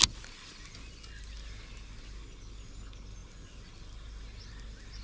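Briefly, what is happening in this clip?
Wind rumbling steadily on the microphone.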